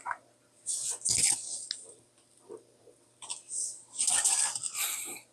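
Handling noise of a USB-C cable being worked into a laptop's charging port: three spells of scraping and rustling with sharp clicks, one about a second in and another near the end.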